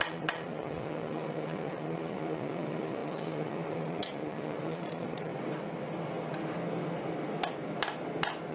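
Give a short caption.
Hand hammer striking a glowing 5160 leaf-spring steel blade on an anvil: runs of quick blows, each with a high metallic ring, broken by pauses, over a steady background hum.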